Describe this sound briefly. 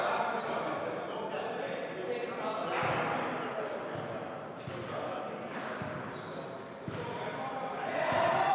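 Basketballs bouncing on a hardwood gym floor among overlapping, indistinct voices, all echoing in a large gym hall.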